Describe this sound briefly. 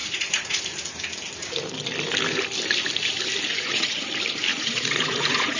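Tap water running into a white ceramic washbasin and splashing over a bunch of green stalks held under the stream to rinse them.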